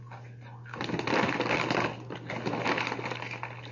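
A large plastic bag of cookies-and-cream cereal crinkling as a hand reaches in for pieces, starting about half a second in, loudest at first, then going on more softly.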